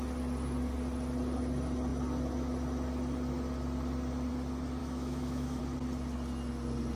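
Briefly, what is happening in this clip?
Large farm diesel engine running steadily under throttle.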